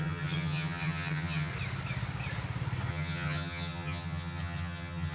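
Creekside ambience: an insect keeps up a steady high-pitched trill, with a quick run of short falling bird chirps in the first half, over a low steady rumble.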